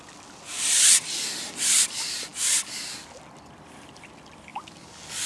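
Carbon fishing pole being shipped back hand over hand, each pull giving a short rasping swish as the pole slides: three quick strokes about a second apart, a pause, then two more near the end. The pole is being drawn in with a fish on the line.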